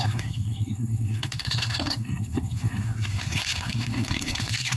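Scattered light clicks and knocks of hand tools and metal engine parts being picked up and set down, over a faint steady low hum.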